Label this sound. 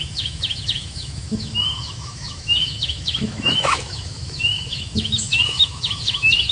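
fish splash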